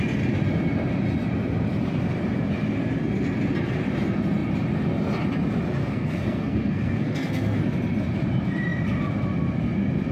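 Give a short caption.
Freight train's open-top hopper cars rolling past close by: a steady, even rumble and rattle of steel wheels on rail, with faint brief wheel squeals now and then.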